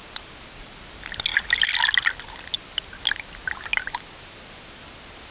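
Water bubbling and crackling against an underwater fishing camera, a dense burst of crackles about one and a half seconds in and scattered drip-like ticks after it, over a steady hiss.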